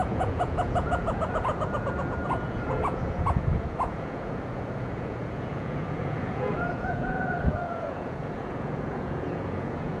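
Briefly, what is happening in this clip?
Grey hornbill calling.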